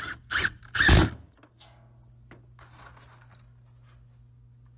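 Cordless power driver driving a 1¼-inch screw through an aluminum waveguide flange in three short bursts in the first second and a half, the last the loudest and longest.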